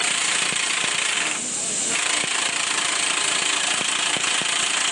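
Pneumatic air tool rattling over a hiss of compressed air, in two runs with a short break about one and a half seconds in, as it drives the fitting tool's spindle down to press the airbag sock onto the pedestal.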